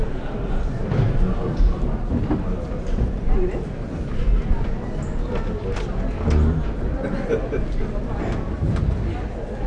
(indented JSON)
{
  "title": "from balcony, second floor, National Theater Maribor - after a show",
  "date": "2015-04-10 21:44:00",
  "description": "people leaving old hall, wooden floor, chairs, slapping doors",
  "latitude": "46.56",
  "longitude": "15.64",
  "altitude": "280",
  "timezone": "Europe/Ljubljana"
}